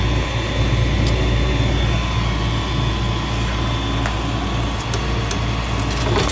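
Creality CR-10S Pro 3D printer running as it resumes a print: a steady hum of its fans and stepper motors with a thin steady whine and a few faint ticks. The owner calls the sound horrible, a sign the resumed print is going wrong.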